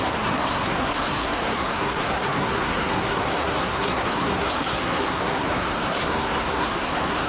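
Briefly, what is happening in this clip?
Steady rain-like hiss with faint scattered crackles, even and unchanging throughout.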